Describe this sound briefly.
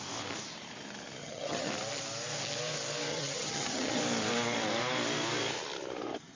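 Echo SRM-225 two-stroke string trimmer (weed eater) running at high throttle while cutting grass.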